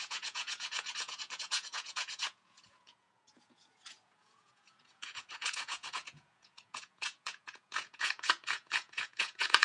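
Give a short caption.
Handheld paper-distressing tool scraping and shredding the edges of scrapbook paper in quick, repeated strokes. It comes in several runs with short pauses between them.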